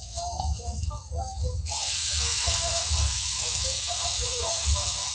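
Water poured from an electric kettle into a hot frying pan of fish, striking the pan with a sudden loud sizzle and hiss about one and a half seconds in that carries on and slowly fades. Before that, the fish sizzles faintly in the pan.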